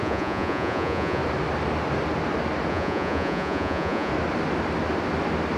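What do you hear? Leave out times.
Paint spray booth ventilation fans running.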